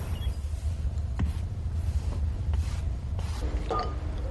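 A paintbrush at work: faint brushing with a few light clicks, then a short ringing knock about three and a half seconds in as the brush is tapped against the water pot.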